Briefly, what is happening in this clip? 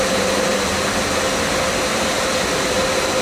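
Siemens ES 64 U2 Taurus electric locomotive standing with its cooling fans and traction equipment running.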